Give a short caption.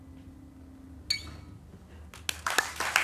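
The last notes of a solo steel-string acoustic guitar piece ringing out and fading away.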